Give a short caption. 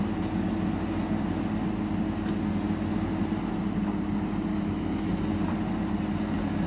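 Diesel engines of a Hitachi Zaxis excavator and an articulated dump truck running steadily: a constant, even drone with a steady hum.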